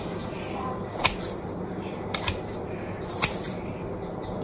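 Kitchen scissors snipping cuts into raw bread dough, a sharp snip roughly once a second.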